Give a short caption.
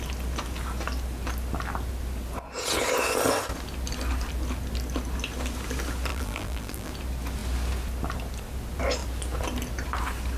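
Close-miked chewing and slurping of noodles in a thick rosé sauce.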